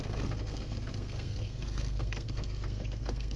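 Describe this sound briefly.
Steady rain falling, with many small drops pattering.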